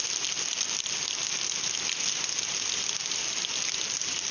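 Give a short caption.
Heavy rain falling steadily, a dense even hiss.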